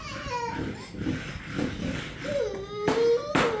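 A toddler fussing with whiny cries: one falling cry near the start and a longer wavering one about three seconds in. Two sharp knocks come near the end.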